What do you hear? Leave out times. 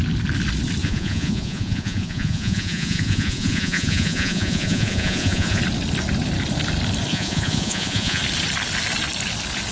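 Whole chicken frying in hot oil in a pan: a steady sizzle with many small scattered crackles.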